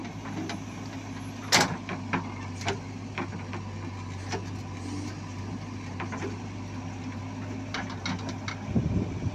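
JCB backhoe loader's diesel engine running steadily with a low hum, under scattered sharp clicks and knocks; the loudest knock comes about two seconds in, and a cluster of them near the end.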